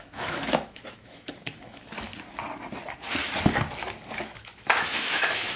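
A box cutter scratches through the packing tape along a cardboard box's seam, followed by the flaps opening and a plastic bag rustling and crinkling, loudest about four and a half seconds in. Just before the end comes a short pitched sound that rises and then falls.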